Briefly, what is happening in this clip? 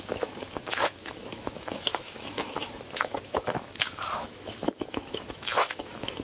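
Close-miked eating sounds of a frozen chocolate dessert: bites, wet chewing and lip smacks with many sharp little clicks throughout.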